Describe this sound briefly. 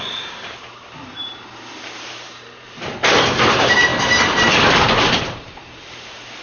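A 1970s hydraulic passenger elevator's steady running hum.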